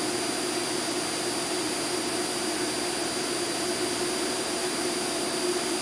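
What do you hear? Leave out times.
Steady in-flight cockpit noise of an Extra 300L aerobatic plane: its six-cylinder Lycoming engine and propeller running at a constant cruise setting under a constant rush of air, with a thin high whine on top.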